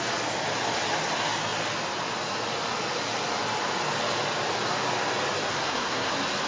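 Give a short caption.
Steady hiss of light rain falling.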